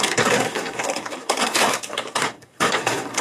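Clear plastic tin insert crinkling and a metal Pokémon card tin clattering as they are handled, in two long runs of rustle and rattle, with a few sharp clicks near the end.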